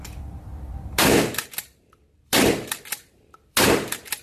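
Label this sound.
shotgun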